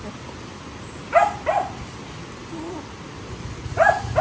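Two quick pairs of short, sharp animal calls, one pair about one and a half seconds in and the other near the end.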